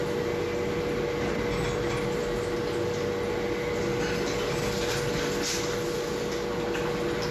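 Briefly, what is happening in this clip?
CNC machining centre drilling a metal part under flood coolant: the spindle runs with a steady tone while the drill cuts and coolant splashes over the work.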